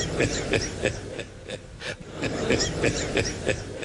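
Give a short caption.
A man laughing heartily.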